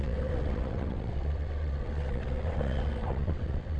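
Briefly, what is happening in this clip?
BMW F800GS adventure motorcycle's parallel-twin engine running steadily as the bike rides along a dirt road.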